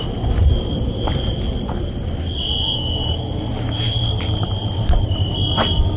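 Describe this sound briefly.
Crickets chirping in a high, steady, repeated trill, with a few sharp knocks and a low rumble around it.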